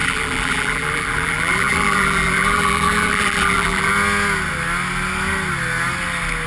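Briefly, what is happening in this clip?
Snowmobile engine running under way, its pitch dipping and climbing back several times as the throttle eases and opens.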